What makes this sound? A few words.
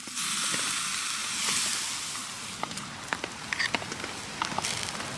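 sizzling steak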